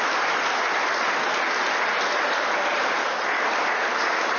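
Crowd applauding, a steady unbroken clapping.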